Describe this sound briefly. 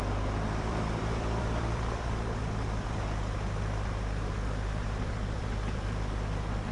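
Aircraft engine running loud and steady during a takeoff.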